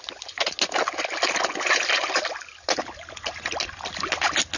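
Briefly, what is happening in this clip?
A shoal of carp feeding on bread at the surface: constant splashing, with sucking, slurping clicks as mouths break the water.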